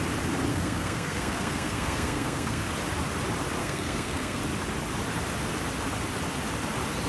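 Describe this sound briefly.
A steady, even rushing hiss, with no voices or distinct events in it.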